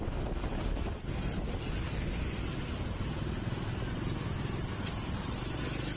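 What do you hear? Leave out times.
Steady riding noise from a motorcycle on the road: engine and tyre noise with wind on the microphone.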